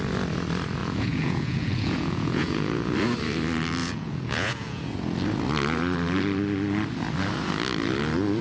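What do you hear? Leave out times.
Motocross dirt bike engines running, the revs repeatedly rising and falling as the bikes accelerate and back off.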